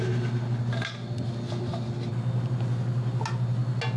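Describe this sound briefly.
Steady low electrical machine hum in a rice-cake kitchen.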